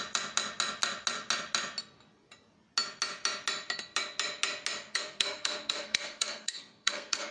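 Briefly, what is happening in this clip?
Hammer tapping a small hand chisel on an anvil to cut the mouth line into a copper snake's head.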